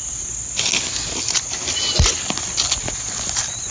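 Handling noise from a phone held in the hand: scattered clicks and rustles, a sharp click about a second in, and a heavy thump just after two seconds.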